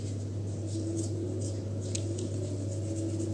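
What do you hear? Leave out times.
Hands pinching and rolling crumbly chocolate pudding cookie dough between the palms: soft rubbing with scattered faint ticks, over a steady low hum.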